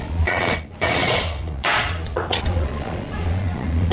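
Metal parts of a disassembled electric chainsaw being handled and set down: a few clattering, scraping bursts in the first two seconds, a couple of short clinks, and another clink near the end.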